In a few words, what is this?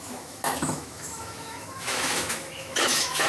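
pouring liquid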